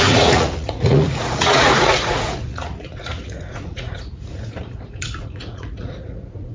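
A paper towel rubbed across a tabletop in several strokes, then quieter sips through a drinking straw with a few faint clicks.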